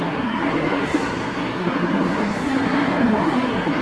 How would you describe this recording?
Platform ambience, voices, trains passing by. Tech Note : Sony PCM-D100 internal microphones, wide position.